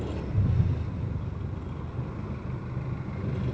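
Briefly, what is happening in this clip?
Low, steady rumble of a running motor vehicle and road noise, swelling louder a few times.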